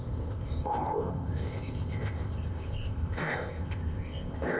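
A man breathing hard while catching his breath after high-intensity exercise: three heavy exhales, about a second in, past the middle and near the end. Faint bird chirps sound behind them.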